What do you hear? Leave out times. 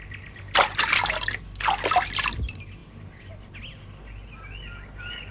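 Birds chirping steadily.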